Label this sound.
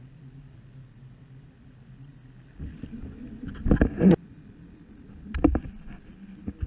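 kayak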